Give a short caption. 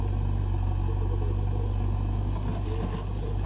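Diesel engines of a JCB 3DX backhoe loader and a Mahindra tractor running steadily at low revs while the backhoe works.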